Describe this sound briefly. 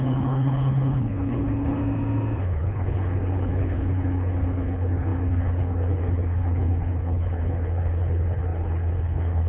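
Yamaha FJR1300AE's inline-four engine running at a steady cruise, with wind rush.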